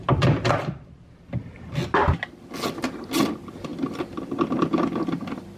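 Metal hand tool clicking, knocking and scraping against the inner panel of a Tesla Model S door while a fastener is worked loose and parts are drawn out: a few sharp clicks, then a stretch of quieter rattling and rubbing.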